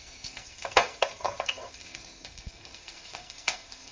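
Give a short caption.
Ground green chilli sizzling in hot oil in a stainless-steel kadhai, stirred with a spatula that scrapes and knocks against the pan several times.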